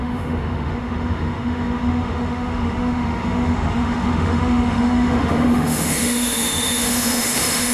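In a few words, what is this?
freight train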